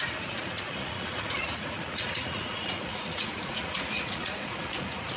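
Steady low night-street background rumble with scattered light clicks, one sharper click about two seconds in, and a few short high chirps.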